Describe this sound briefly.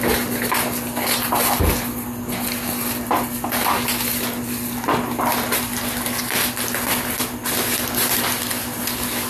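Handling noises from assembling a hearse prop: irregular clicks, taps and rustles as parts and lamp cords are fitted, over a steady low hum.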